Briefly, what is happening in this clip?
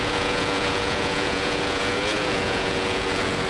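Yamaha Vixion's single-cylinder four-stroke engine, bored up to 200 cc, accelerating hard at full throttle through the gears.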